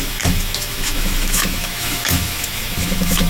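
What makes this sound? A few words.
trading cards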